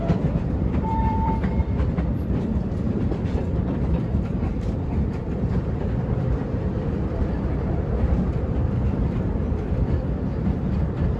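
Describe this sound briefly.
Narrow-gauge heritage train running, heard from an open-sided carriage: a steady rumble and wheel clatter on the rails.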